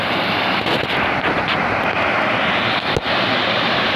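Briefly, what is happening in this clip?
Water rushing over rocks in a shallow rocky stream's small rapids.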